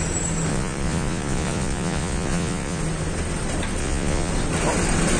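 City bus (Caio Apache Vip 4) under way, heard from the driver's seat inside the cabin: a steady engine drone with road noise, growing a little louder about four and a half seconds in.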